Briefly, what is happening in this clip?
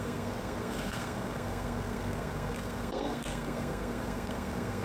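Eating sounds.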